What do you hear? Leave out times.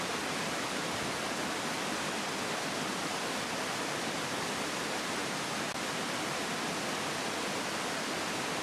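Small waterfalls spilling over rock ledges into a gorge pool: a steady, even rush of water.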